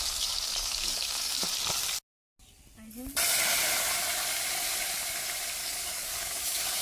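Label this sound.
frying fish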